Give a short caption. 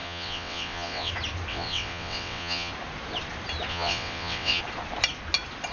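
Chicks peeping.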